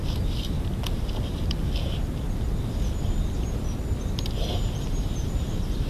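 Brown bear rubbing against a tree trunk: faint, irregular scraping of fur on bark, over the steady low hiss and rumble of a trail camera's microphone.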